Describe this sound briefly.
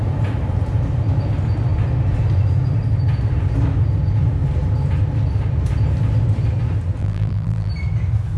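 Wellington Cable Car, a cable-hauled funicular, running on its rails.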